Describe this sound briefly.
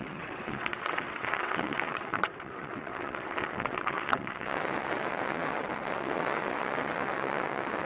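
Mountain bike rolling on a gravel road: a steady crunch and rattle of tyres on loose gravel, mixed with wind noise on the microphone.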